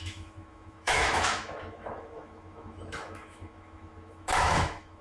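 Old floor tiles being pried up and broken off a wooden floor: two loud, sharp cracks about three and a half seconds apart, each with a brief scraping tail, and light clicks and scrapes of tile pieces between them.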